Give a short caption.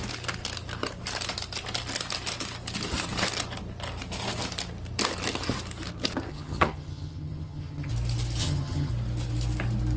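Plastic snack packets rustling and crinkling as they are handled and packed into a plastic drawer, with frequent light knocks and clicks of items being set down.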